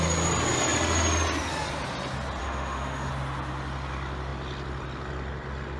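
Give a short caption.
Heavy diesel trucks pulling through an intersection and passing close by, engines loud and deep.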